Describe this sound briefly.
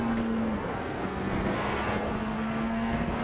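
Yamaha R1 inline-four engine running under way, its pitch rising and falling as the throttle is rolled on and off through the bends.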